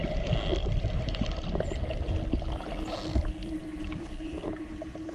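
Underwater recording of dolphins clicking rapidly, with a few brief whistles, mostly in the first half. Beneath them runs the steady hum of a boat engine carried through the water, growing stronger in the second half.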